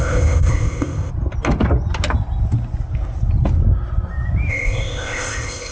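Car door being unlatched and swung open: one sharp latch click, then a few smaller clicks as the door moves, over a steady low rumble.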